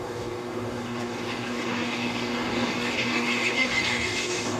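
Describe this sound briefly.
Drill press motor running with a steady hum while its twist bit drills through stacked quarter-inch steel flat bar.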